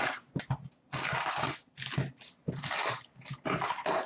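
A 15-16 Fleer Showcase hockey card box's cardboard being torn open and its wrapped card packs crinkling as they are pulled out and handled: a string of short tearing, rustling bursts with brief gaps between them.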